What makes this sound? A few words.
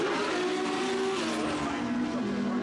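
drag bike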